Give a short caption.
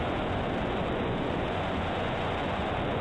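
Aircraft in flight heard through its onboard camera: a loud, steady rush of airflow over the microphone with the engine running underneath.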